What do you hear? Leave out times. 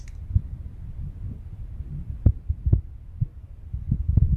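Low, uneven rumbling and buffeting on a handheld phone's microphone while it is carried through dense undergrowth, with several sharp knocks and thumps from handling and footsteps in the vegetation.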